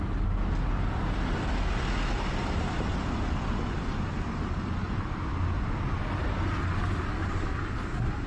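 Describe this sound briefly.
City street traffic: a steady rumble of car engines and tyres, with several vehicles passing close by that swell and fade.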